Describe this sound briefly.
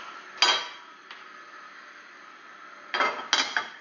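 Cookware being handled on a gas stove: a series of sharp knocks and clinks of the metal frying pan, oil bottle and utensils, over a steady faint background noise.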